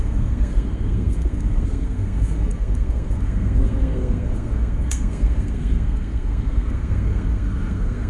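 Hot air rework station blowing a steady stream of hot air onto a phone circuit board to desolder its metal shield can. There is a single sharp click about four and a half seconds in.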